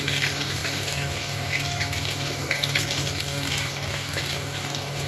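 Oil sizzling in a frying pan after karimeen (pearl spot) fish have been shallow-fried in it: a steady sizzle with many small crackles, over a steady low hum.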